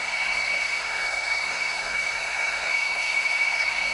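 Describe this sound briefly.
Hot-air heat gun blowing steadily while shrinking heat-shrink tubing, a constant rush of air with a steady high-pitched whine from its fan motor.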